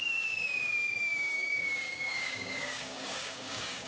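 Spinning firework wheel whistling, the whistle sliding slowly down in pitch. About three seconds in the whistle stops and a hiss of burning powder with crackles carries on.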